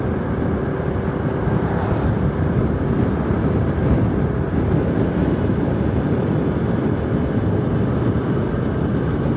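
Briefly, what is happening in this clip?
Yamaha YBR 125 motorcycle's single-cylinder four-stroke engine running steadily at cruising speed, mixed with wind and road noise on a handlebar-mounted camera.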